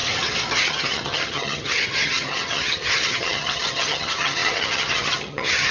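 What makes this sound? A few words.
whisk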